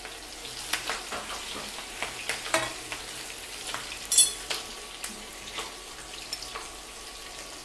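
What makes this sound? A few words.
frying food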